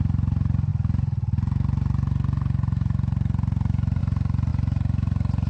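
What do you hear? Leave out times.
ATV engine running hard under load as the machine churns through deep mud.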